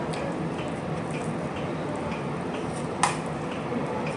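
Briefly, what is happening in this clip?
Close-up eating sounds: chewing with the mouth closed and a plastic-gloved hand pressing and mixing rice and fish, small soft clicks and squishes over a steady background noise.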